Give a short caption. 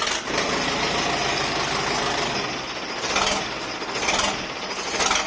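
Mahindra Arjun tractor's diesel engine started with the self-starter on a newly fitted ignition switch, which works.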